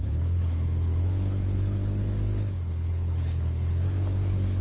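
Side-by-side UTV engine pulling under throttle on a dirt trail. Its note climbs just after the start, drops back for a moment about two and a half seconds in, then climbs again.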